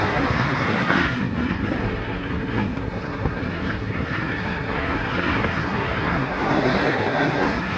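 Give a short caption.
Steady airflow rushing over the microphone of a paraglider in flight.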